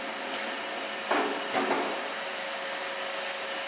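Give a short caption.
WS 15 bench drill running: its 0.75 kW electric motor and spindle give a steady hum with a constant whine.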